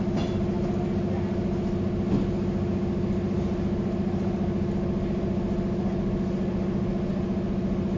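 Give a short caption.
Automatic wrap-around sticker labeling machine running: a steady mechanical hum from its conveyor and belt drive, with a low, even tone and a faint tick or two.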